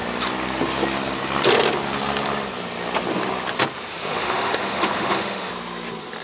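Engine of an off-road 4x4 running at low revs while crawling up a rough trail, its pitch and level rising and falling with the throttle. Two sharp knocks stand out, about one and a half and three and a half seconds in, among a few lighter clicks.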